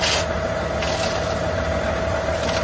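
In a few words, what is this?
tractor engine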